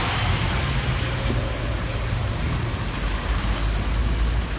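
Road traffic noise with a steady low engine hum from idling vehicles.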